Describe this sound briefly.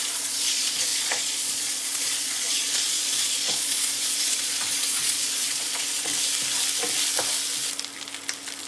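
Chilli spice paste for rendang sizzling in hot oil in a non-stick frying pan, stirred with a wooden spatula that scrapes and taps the pan.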